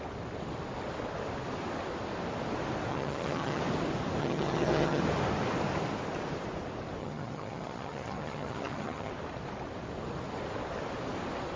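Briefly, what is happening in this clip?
Surf breaking on a rocky shore.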